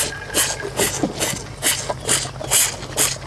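A bull calf sucking on a bottle nipple: a steady rhythm of short slurping, hissing sucks, about three a second.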